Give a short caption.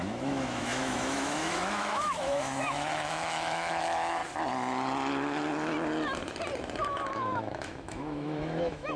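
Rally car engines on a gravel stage.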